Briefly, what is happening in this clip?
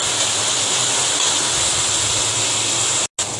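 Chopped onion sizzling in hot oil in a metal pan as it starts to soften, stirred with a spoon that clicks against the pan a few times.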